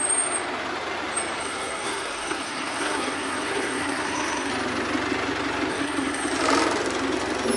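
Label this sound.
traffic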